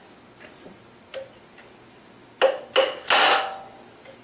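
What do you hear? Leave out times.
Hammer striking a steel number punch held on a metal lathe dial, stamping the zero mark: taps in groups of three, each group ending with the hardest blow, four groups in all, every strike ringing briefly. Two lighter taps come in the lull between the third and fourth groups.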